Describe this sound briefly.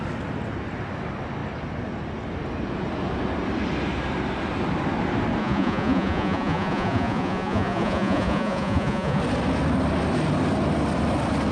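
Lockheed C-130 Hercules' four turboprop engines on landing approach.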